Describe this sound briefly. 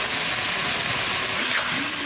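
Pumpkin pieces frying in hot oil in a metal karahi: a steady sizzle, with a metal spatula stirring and scraping against the pan now and then.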